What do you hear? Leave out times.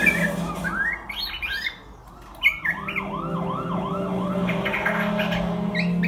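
White-crowned shama singing: a string of varied chirps and whistled phrases.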